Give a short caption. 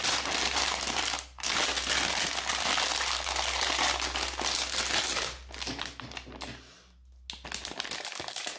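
Plastic candy bags crinkling and crumpling as they are handled, in bursts with short pauses.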